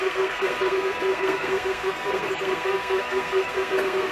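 APSX-PIM desktop plastic injection machine running in its injection-holding stage, pressing molten polypropylene into a 3D printed mold: a steady motor hum that pulses about five times a second.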